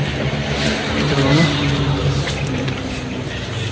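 Outdoor street ambience: a steady background hiss and hum with faint, distant voices about a second in.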